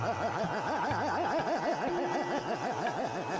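Hindustani khayal singing in Raag Khat: a male voice runs a fast, rapidly shaken taan on the open vowel 'aa', with deep tabla bass strokes about once a second beneath it.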